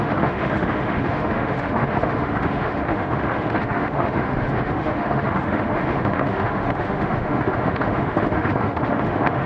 Sound effects > Objects / House appliances
2. forma / shape
This sound has been edited and processed from the original recording.